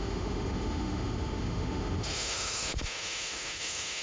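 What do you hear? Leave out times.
Fiber laser cutting head cutting 1.2 mm sheet metal.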